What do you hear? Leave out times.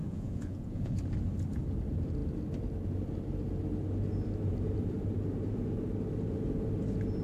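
A car driving with steady low engine and tyre noise on smooth pavement.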